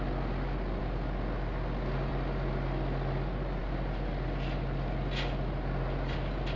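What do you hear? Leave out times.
John Deere loader tractor's diesel engine running steadily while the front loader raises its bucket.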